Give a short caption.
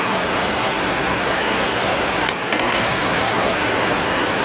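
Steady rush of a shallow mountain stream running over stones.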